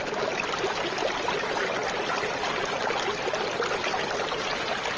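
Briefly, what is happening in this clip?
A river flowing over rocks: a steady, unbroken rush of water with little deep rumble.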